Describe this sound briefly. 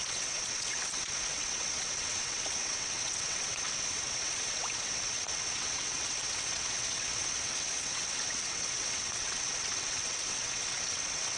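Light rain falling: a steady hiss with scattered drops ticking, and a few sharper taps now and then.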